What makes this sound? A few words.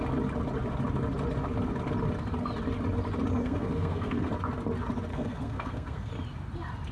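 water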